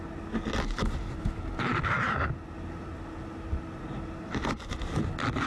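Chef's knife slicing ginger on a plastic cutting board: two slow cuts, each a few sharp knocks of the blade followed by a short crunch through the root.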